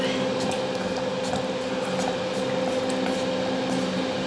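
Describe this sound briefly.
Chicken and cashew-nut curry gravy simmering in a pan, with scattered small pops over a steady hum.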